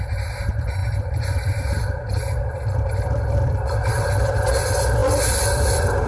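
DF7G-C diesel-electric locomotive approaching with an intermodal train, its engine and rail noise growing louder from about three and a half seconds in over a steady low rumble.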